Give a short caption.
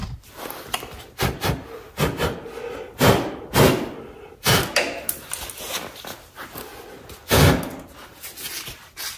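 Irregular light knocks, taps and rustles of someone handling things by hand.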